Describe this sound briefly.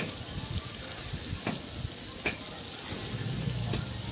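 Sliced onions frying in oil in an aluminium pot over a wood fire: a steady sizzle.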